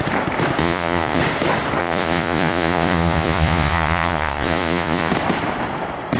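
Fireworks display: many shells bursting overhead in quick succession, a dense, unbroken run of overlapping bangs and crackles.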